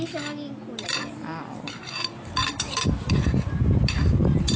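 Wire whisk stirring a thick, creamy fruit salad in a glass bowl, clinking against the glass now and then. Lower thudding stirring noise grows louder in the second half.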